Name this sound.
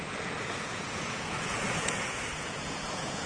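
waves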